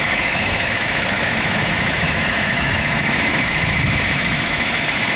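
Bosch ASB 10.8 LI cordless grass shear running steadily, its battery motor driving the reciprocating blades as it cuts grass.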